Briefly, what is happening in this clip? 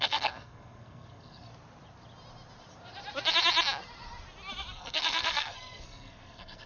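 Goat bleating repeatedly.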